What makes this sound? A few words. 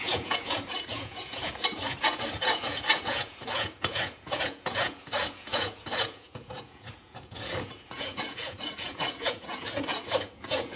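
hoof rasp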